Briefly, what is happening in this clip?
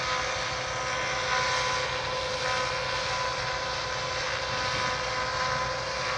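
Combine harvester cutting barley: a steady mechanical drone with a constant whining tone over it.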